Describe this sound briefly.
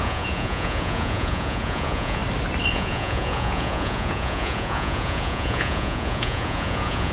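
Steady rain falling, with a few faint short ticks on top.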